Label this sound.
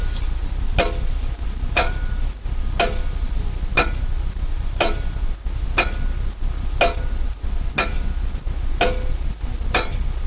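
clock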